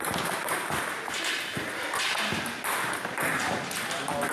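Table tennis balls clicking off bats and tables in irregular single hits, a sharp ball-on-bat or ball-on-table sound from the matches in play.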